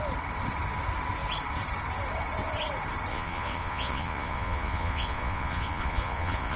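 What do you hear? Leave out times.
A small bubble machine's motor humming steadily.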